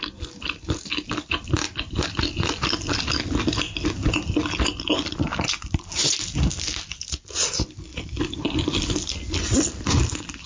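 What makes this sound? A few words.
chewing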